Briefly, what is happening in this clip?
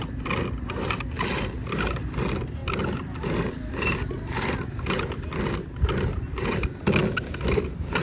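Wooden butter churn worked by hand through curd.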